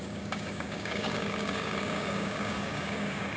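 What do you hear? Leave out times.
Excavator's diesel engine running steadily under load as its arm pushes a cut kruing tree over.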